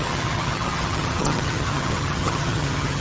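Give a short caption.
Yamaha Serow 250 motorcycle's air-cooled single-cylinder engine running steadily under a loud, even rushing noise.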